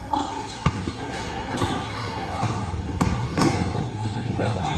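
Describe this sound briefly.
Basketball bouncing on a hard court during play, a run of short sharp bounces, with players' voices calling out around it.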